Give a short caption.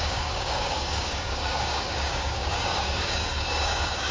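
Union Pacific Big Boy 4014, a 4-8-8-4 articulated steam locomotive, running at speed with steam hissing around its cylinders. It blends into a steady rush with wind and road noise from a car pacing it.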